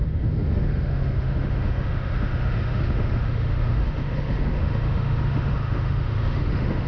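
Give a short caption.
Yamaha MT-03 motorcycle engine running at road speed under heavy wind rush on the microphone.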